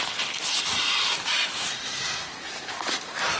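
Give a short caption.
Rustling, scraping and scuffing as a foot is worked into a sandboard's strap binding and the board shifts in the sand, with a few short clicks.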